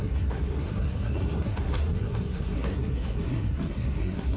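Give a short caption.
Freight train of open-top hopper cars rolling past steadily: a continuous low rumble of steel wheels on rail with frequent clicks.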